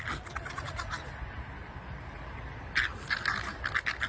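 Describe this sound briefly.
Two French bulldogs play-wrestling, making rapid noisy grunts in three spells.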